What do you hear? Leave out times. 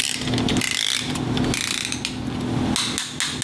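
Ratcheting piston ring compressor being tightened around a piston: a few brief scuffs as the band is fitted.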